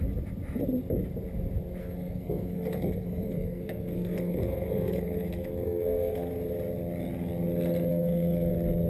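A few knocks of handling on the aircraft's skin near the camera, then a light aircraft's piston engine running with a steady pitch, growing louder about seven and a half seconds in.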